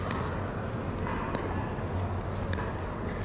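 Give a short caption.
Pickleball paddles striking hard plastic balls.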